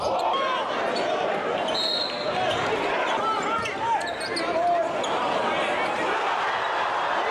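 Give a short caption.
A basketball being dribbled on a hardwood gym court, under the steady hubbub of a packed crowd's voices and shouts.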